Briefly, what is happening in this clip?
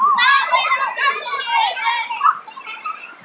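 Children's voices, chattering and calling out as they play, with short lulls between bursts.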